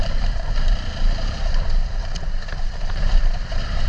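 Adventure motorcycle on the move: wind buffeting the microphone in an uneven low rumble, over the hiss and hum of the running engine.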